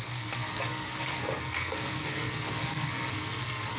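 Steady hum and hiss of an old tape recording in a pause between speech, with a few faint clicks or rustles.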